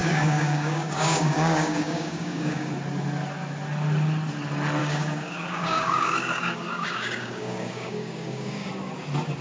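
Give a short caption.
Several banger race cars' engines running and revving as they race around the track, the pitch rising and falling.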